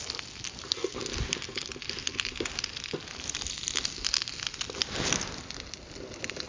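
Bacon, a hash brown and bagel halves sizzling in butter and bacon fat in a pan over a wood fire, a steady hiss full of small crackles and pops. A few soft knocks as a wooden spatula presses the bagel into the pan.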